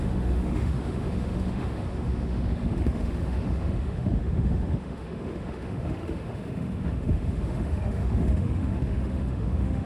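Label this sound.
diesel locomotive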